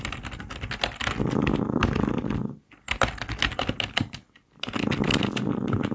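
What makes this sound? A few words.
cat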